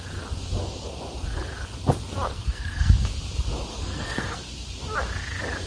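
Frogs calling from a pond: a run of repeated calls, each rising and falling in pitch, about one every second or so. There is a low wind rumble underneath and a few sharp clicks.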